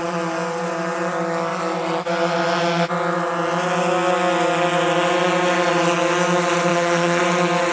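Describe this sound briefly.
Yuneec Mantis Q quadcopter hovering.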